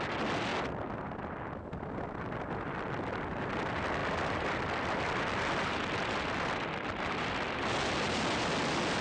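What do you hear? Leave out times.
Wind rushing over the microphone of a camera carried on a moving vehicle, over the vehicle's running noise.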